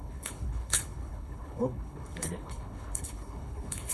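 Several small, sharp clicks of hard plastic handled in the fingers, the loudest about a second in, as the Galaxy Buds' small parts are fiddled with. A short exclaimed "oop" comes in the middle.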